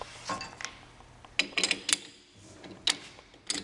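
Irregular clicks and knocks of hands working a metal lathe chuck and taking out a white UHMW plastic workpiece, over a low steady hum.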